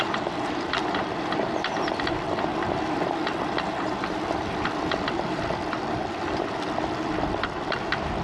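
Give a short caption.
Bicycle ride recorded on a bike-mounted or helmet-mounted action camera: a steady hum of tyres on the road.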